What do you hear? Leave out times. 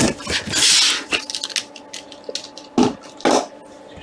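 Clear plastic shrink wrap on a cardboard box crinkling and tearing as it is ripped off: irregular rustling bursts, a short pause broken by two sharp clicks.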